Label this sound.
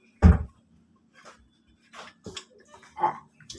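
spoon on plate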